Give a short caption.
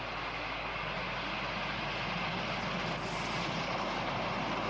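Talent diesel multiple unit running past on the line, its engine and running noise growing steadily louder as it approaches.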